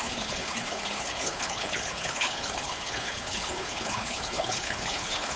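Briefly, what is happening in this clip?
Steady trickling and splashing of aquarium water, with small scattered ticks.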